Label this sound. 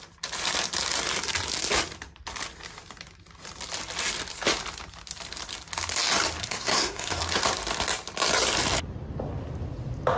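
packaging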